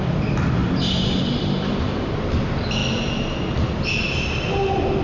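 Basketball pickup game in a large echoing gym: basketballs bouncing on the hardwood floor, with several short high sneaker squeaks over a steady low hum of the hall.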